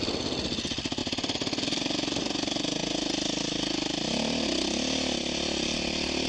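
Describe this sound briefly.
2008 KTM 450 XC-F dirt bike's single-cylinder four-stroke engine running under way on a dirt trail, its revs rising and falling as the throttle is worked.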